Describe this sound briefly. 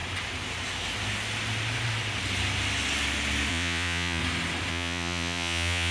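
Heavy rain falling steadily on a city street, with car traffic running on the wet road.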